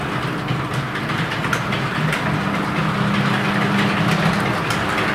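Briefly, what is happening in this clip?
Model train running slowly along track laid on cork: a steady rolling rumble with a low motor hum and a few sharp clicks, growing a little louder as it comes closer.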